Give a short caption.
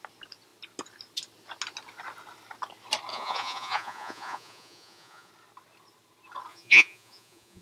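Duck quacking.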